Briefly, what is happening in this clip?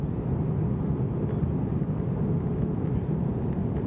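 Steady cabin noise of an Airbus A330-200 on its landing approach, heard from a window seat over the wing: a loud, even rumble of engines and airflow.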